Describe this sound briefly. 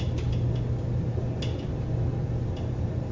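Dry-erase marker writing on a whiteboard: many short, light taps and scratches as the letters are formed, over a steady low hum.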